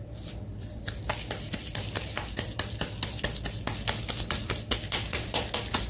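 Hands patting and pressing a moist chicken and chana dal kabab mixture between the palms to shape patties. Small quick pats start about a second in, come several times a second, and grow louder near the end.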